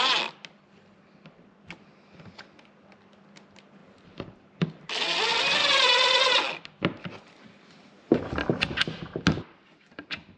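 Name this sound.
cordless drill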